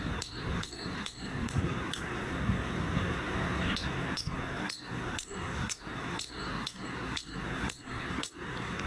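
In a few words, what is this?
tent peg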